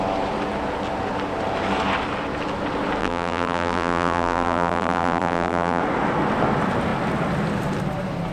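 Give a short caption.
Cupra Born electric car driving past: tyre and road noise swells to a peak and eases off.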